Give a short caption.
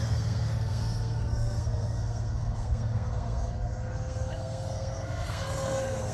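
Avanti V2 electric ducted-fan RC jet whining in flight. Its pitch creeps up as it closes in.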